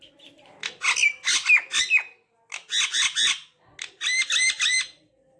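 Parrot squawking in three quick runs of short, sharp calls, quiet in the last half second.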